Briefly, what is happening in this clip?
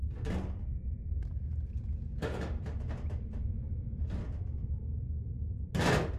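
A steady low hum under repeated short bursts of rustling and clattering noise.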